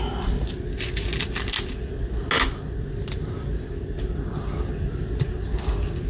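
Foil wrapper of a trading card pack crinkling and tearing in gloved hands: a few scattered sharp crackles, the loudest about two and a half seconds in, over a low steady hum.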